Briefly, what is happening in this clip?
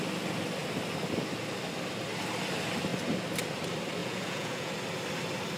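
Golf cart running steadily while driving along a street, an even low hum with road noise.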